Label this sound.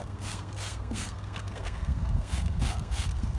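spray bottle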